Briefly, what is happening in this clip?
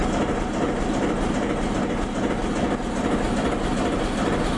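ČD class 749 diesel locomotive's V12 diesel engine idling at close range, a loud, steady hum.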